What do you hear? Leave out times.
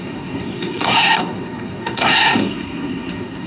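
Essae PR-85 thermal receipt printer printing a receipt.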